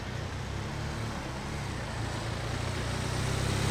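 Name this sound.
motorcycle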